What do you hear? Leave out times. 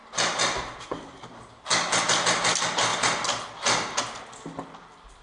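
Electric airsoft guns firing full-auto bursts, a rapid run of shots over a motor whir.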